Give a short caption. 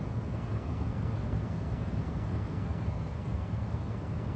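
Scania V8 truck engine running steadily at cruise, with road noise and no change in pitch or level.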